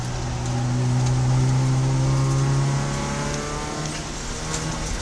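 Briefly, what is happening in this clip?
Citroën Saxo track car's engine heard from inside its stripped-out cabin while driving at speed, the revs climbing and dropping back several times as it accelerates and changes gear.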